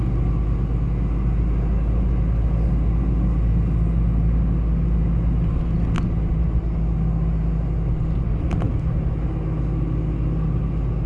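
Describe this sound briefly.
Heavy truck's diesel engine droning steadily under load on a long uphill climb, heard from inside the cab.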